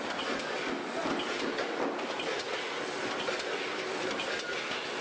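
Vertical form-fill-seal packaging machine running: a steady mechanical clatter with many small clicks.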